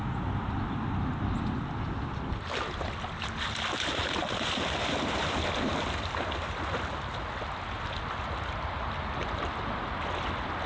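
Shallow river water running and gurgling over stones, with a dog splashing through the water about three and a half seconds in.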